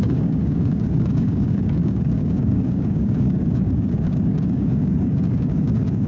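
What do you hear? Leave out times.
Steady low roar inside the cabin of an Airbus A330-300 climbing after takeoff: its Rolls-Royce Trent 700 engines at climb power, together with airflow over the fuselage.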